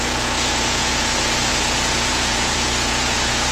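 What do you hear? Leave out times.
Loud, unchanging hiss with a steady low hum and a faint fixed tone under it, with no change in pitch or level.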